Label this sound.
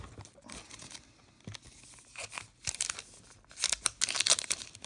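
card pack wrapper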